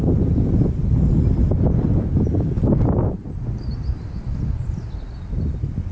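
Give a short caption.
Wind buffeting the microphone.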